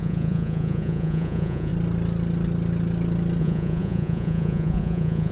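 Engine of a motorized outrigger boat running steadily while under way, an unbroken low drone.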